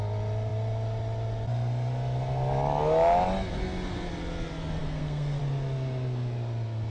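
2012 Suzuki GSX-R750's inline-four engine running under way. Its pitch steps up about one and a half seconds in and climbs to a peak near the middle, which is the loudest moment, then falls slowly as the bike rolls on.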